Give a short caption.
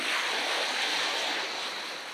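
Ocean waves breaking on the shore and washing back.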